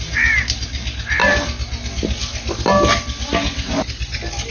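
Wooden spatula stirring whole spices (green cardamom, cloves, cinnamon) as they fry in a little hot oil in a steel pot, with a sizzle and several sharp knocks and scrapes of the spatula against the metal.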